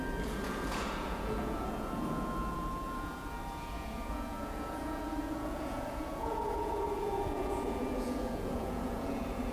Avenue Gabriel Péri, Saint-Ouen, France - Église Notre-Dame du Rosaire
An early morning meditation in the Église Notre-Dame du Rosaire, St Denis. I couldn't help but get distracted by the shifting intelligibility of voices moving in this vast, reverberant space (spaced pair of Sennheiser 8020s with SD MixPre6).